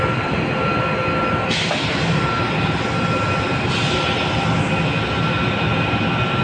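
Thyssenkrupp KB 1750 batch sugar centrifugal spinning, a loud steady machine drone with a high whine. There are two short bursts of hiss about one and a half and three and a half seconds in.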